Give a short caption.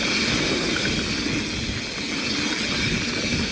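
Mountain bike riding fast down a dirt singletrack: a steady rush of tyre noise and wind on the GoPro's microphone, with scattered clicks and rattles from the bike over bumps.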